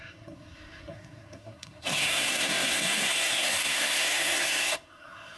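Cordless drill-driver running for about three seconds, driving a screw out of a server's sheet-metal case. It starts about one and a half seconds in and stops suddenly, with faint handling taps before it.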